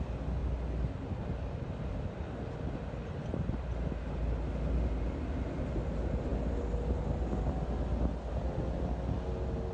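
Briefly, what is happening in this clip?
Engine and road noise of a vehicle driving in city traffic, heard from on board: a steady low rumble.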